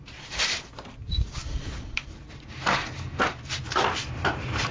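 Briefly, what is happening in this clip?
Clicks and knocks of the combustion analyzer and printer being handled.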